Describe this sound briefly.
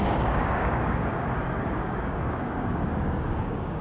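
Street traffic: car engines and tyre noise.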